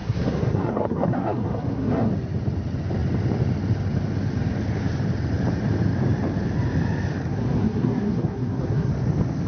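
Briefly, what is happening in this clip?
Motorcycle engine and road noise heard from the rider's seat while riding, with wind rumbling on the microphone.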